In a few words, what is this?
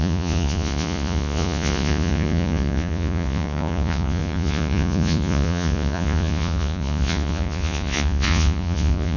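rolling suitcase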